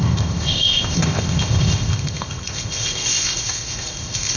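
Small wet mouth clicks and smacks from sucking curry off the fingers while eating by hand, with a sharp click near the end. Under them is a low rumble that fades after about two seconds.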